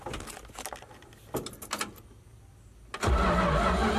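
A few light clicks and knocks, then about three seconds in the 1972 Dodge D100's 318 two-barrel V8 fires up and runs loudly through glass-pack mufflers off the stock manifolds, a warm start just after driving.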